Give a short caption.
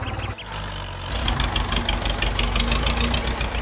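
Engine running steadily with a fast, even knock, like a diesel tractor engine idling.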